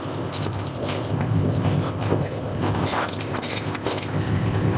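Toyota FJ Cruiser's 4.0-litre V6 running at low revs as the lifted SUV crawls over rocks, with a steady low drone. Its tyres crunch and crackle over the rock and gravel.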